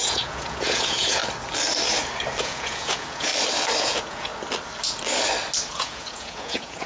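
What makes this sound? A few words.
slurping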